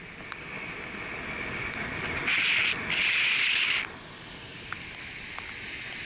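Steady hiss of surf and wind on an open beach, with scattered light clicks and two loud hissing surges a little before the middle, one short and one about a second long.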